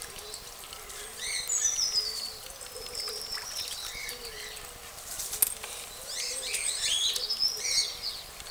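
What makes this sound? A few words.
songbird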